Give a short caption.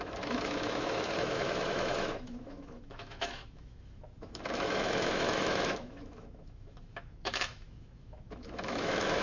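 A domestic sewing machine fitted with a walking foot stitches a binding strip through thick quilted layers.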